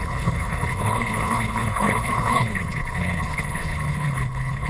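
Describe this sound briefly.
Dirt bike engine running under way, heard close from the handlebars.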